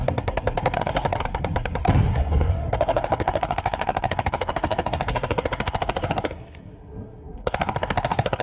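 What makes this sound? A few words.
machine gun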